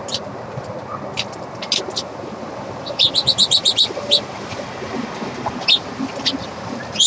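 Small songbirds chirping: scattered short high chirps, a quick run of about eight notes around the middle, and one louder call just before the end.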